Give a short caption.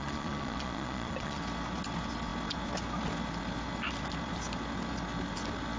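Flatbread being torn by hand and chewed: scattered soft crackles and clicks over a steady background hum.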